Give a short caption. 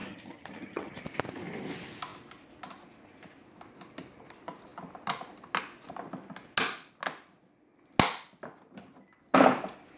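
Hard plastic clicking and knocking as chrome plastic hubcaps are handled and pressed onto a toy ride-on car's plastic wheels, scattered irregularly.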